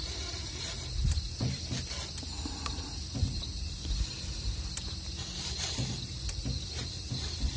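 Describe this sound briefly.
Night insects chirring steadily in a high, even band, with irregular low bumps and knocks from handling in the aluminium boat and a few faint clicks.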